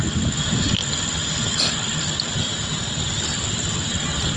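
Persian cat chewing dry kibble from a foil tray, with a few faint crunches over a low rumble on the microphone and a faint steady high whine.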